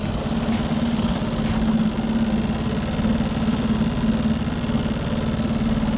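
Boat's outboard motor running steadily at low trolling speed, an even engine note with no change in pace.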